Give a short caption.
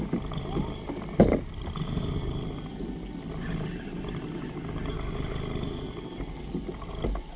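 Suzuki outboard motor running at trolling speed, with water and wind noise around the boat.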